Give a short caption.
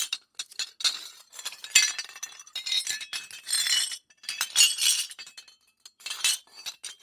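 Rubble breaking up: dense, bright crackling and clattering of small hard fragments, coming in clusters of rapid impacts with short pauses between them.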